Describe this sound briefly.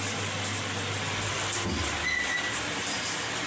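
Electric shower running, water spraying steadily.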